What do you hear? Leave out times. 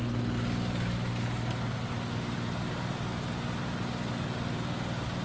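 Bobcat 325 mini excavator's diesel engine running steadily under hydraulic load while the boom, arm and bucket work.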